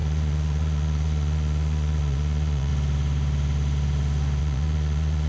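Rayco RG50 stump grinder running steadily, its engine giving a loud, even low hum with no change in speed.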